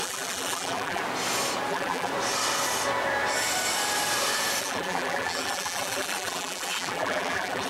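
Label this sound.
blowing breath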